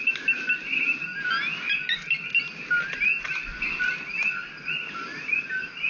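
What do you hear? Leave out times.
Chorus of many coqui frogs calling, short high chirping calls overlapping without pause, with a few sharp light clicks among them.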